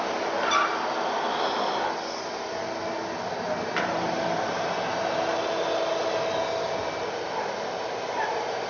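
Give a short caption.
A shop vacuum running steadily with a droning motor whine, with a few short knocks and clatters over it.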